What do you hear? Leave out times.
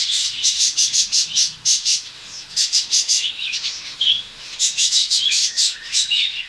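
A flock of zebra finches calling.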